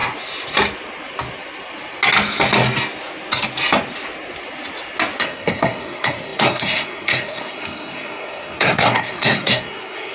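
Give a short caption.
Irregular clicks and knocks of hard plastic and metal parts being handled and fitted around an industrial sewing machine's aluminium oil pan and table.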